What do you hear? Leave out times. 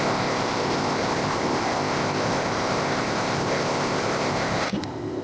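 Water pouring over a small concrete weir into a river: a loud, steady rush of falling water.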